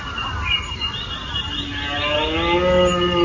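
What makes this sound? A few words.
red deer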